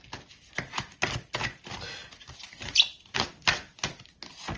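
Oracle cards being handled on a table: a quick, irregular run of light clicks and slaps, about three a second, as cards are picked up, flicked and laid down.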